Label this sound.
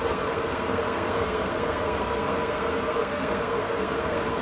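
electric locomotive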